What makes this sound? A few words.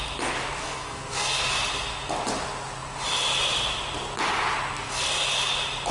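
breathing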